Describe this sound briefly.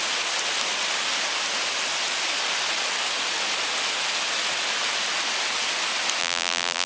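Whitewater of Class III rapids rushing steadily.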